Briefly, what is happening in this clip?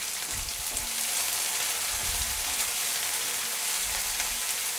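Finely chopped onions sizzling steadily in hot oil in a nonstick pan as they are stirred with a wooden spatula, with a few soft low knocks.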